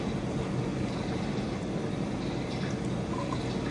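Steady low background hum of a small room, with a few faint soft clicks.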